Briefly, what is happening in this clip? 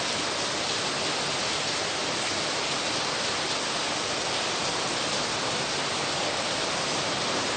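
Heavy rain pouring down steadily on a paved street and a tiled porch, an even hiss with no breaks.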